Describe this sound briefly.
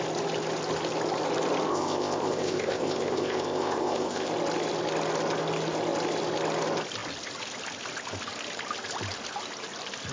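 Water from a garden hose pouring steadily into a concrete pond.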